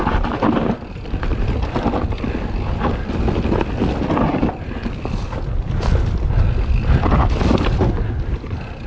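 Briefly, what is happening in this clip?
Scott Ransom 900 mountain bike descending dirt singletrack: a heavy wind rumble on the microphone, with tyre noise and frequent sharp knocks and rattles as the bike rides over bumps.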